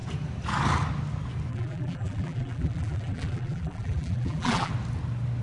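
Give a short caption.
Arabian gelding cantering on an indoor arena's dirt footing: soft hoofbeats over a steady low hum.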